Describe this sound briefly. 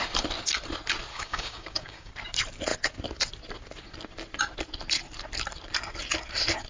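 Close-miked chewing: a person eating beef-and-tendon meatballs and noodles in soup, a steady run of wet mouth clicks and smacks.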